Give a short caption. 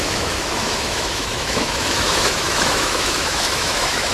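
Sea waves washing in over shoreline rocks, the surf swelling louder in several surges, with wind buffeting the microphone.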